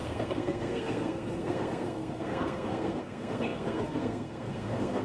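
Local train running, heard from inside the passenger car near the driver's cab as it nears its stop at Beppu.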